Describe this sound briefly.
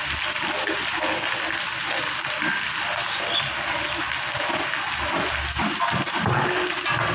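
Food sizzling steadily in hot oil in a pan.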